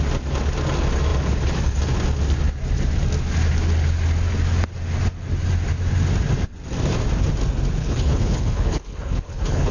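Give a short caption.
Vehicle riding on a rough gravel road, heard from inside: a steady loud mix of engine, tyre and road rumble.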